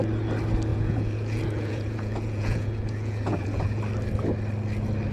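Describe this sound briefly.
Small boat motor running with a steady low hum over wind and water noise, with a few light clicks.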